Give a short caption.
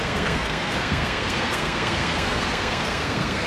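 Steady rushing noise of sea wind and ocean surf, even throughout, with no other sound standing out.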